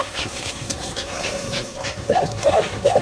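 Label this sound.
dog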